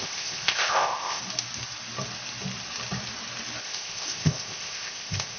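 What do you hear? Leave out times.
Chopped garlic sizzling in hot cooking oil in a nonstick wok as it is sautéed and stirred with a spatula.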